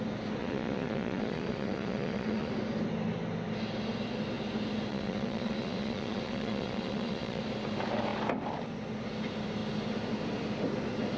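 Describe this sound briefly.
Heavy-duty wrecker's diesel engine running steadily during a trailer lift.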